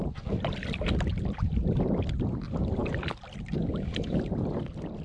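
Wind rumbling on the microphone of a sea kayak at sea, with water around the hull. Scattered small clicks and knocks of gear being handled run through it.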